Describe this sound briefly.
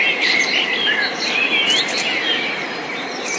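A dense chorus of many small birds chirping and twittering over a faint steady background hiss.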